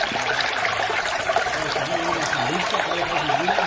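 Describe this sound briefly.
Small mountain stream trickling over rocks, a steady, even flow of water.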